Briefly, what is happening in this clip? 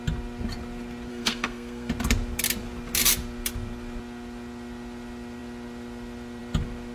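Steady electrical hum, with scattered metallic clicks and knocks from a torque wrench and socket extension being set on and tightening the cylinder base nuts of an Arctic Cat 800 two-stroke engine.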